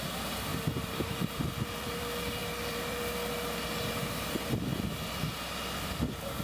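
Industrial shunting locomotive running with a steady rumble as it moves a train of slag pot wagons, with scattered low knocks and a thin steady whine from about half a second in until about four and a half seconds in.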